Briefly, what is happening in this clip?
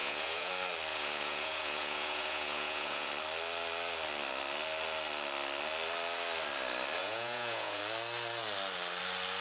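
Two-stroke petrol chainsaw cutting through a thick tree trunk, running loud and steady at high throttle, its pitch sagging and recovering again and again as the chain bites into the wood.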